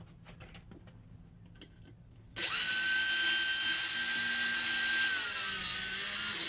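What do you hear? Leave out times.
Metabo plunge-cut circular saw running on its guide rail through a wooden panel. A few light handling knocks come first.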